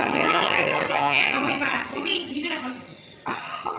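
Several people chattering over one another in a crowded room, with one short knock near the end.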